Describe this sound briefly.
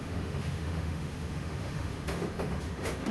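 Plastic buckets of honey being lifted down and set on a stack.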